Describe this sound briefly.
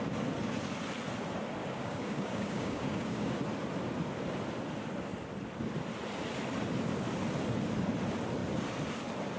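Baltic Sea waves breaking and washing over shoreline rocks in a continuous surging wash, with wind buffeting the camcorder's built-in microphone.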